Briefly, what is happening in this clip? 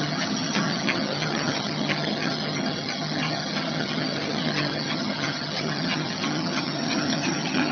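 Vertical lathe running, its table turning a large workpiece.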